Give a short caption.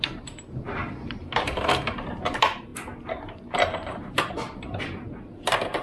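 A dirt bike's steel roller drive chain clinking and rattling as it is pulled off the front sprocket, with a run of irregular metallic clicks and clanks, some ringing briefly. The chain has been cut after being thrown and jammed against the sprocket.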